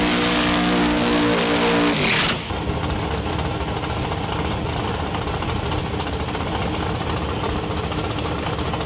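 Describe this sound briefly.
Drag-racing V8 engines (a Hemi and a nitrous big-block) revving at the starting line: pitch climbs, dips and is held steady at high revs.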